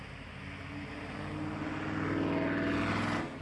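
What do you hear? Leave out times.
A motor vehicle passes by.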